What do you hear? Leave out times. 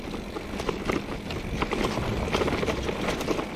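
Trek Fuel EX 5 full-suspension mountain bike ridden over rough dirt trail: knobby tyres rumbling and crunching over dirt and rock, with many sharp clicks and rattles from the chain and frame.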